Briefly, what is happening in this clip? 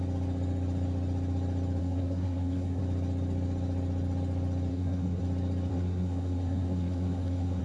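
Fishing boat's engine running steadily at sea, a loud, even, low hum.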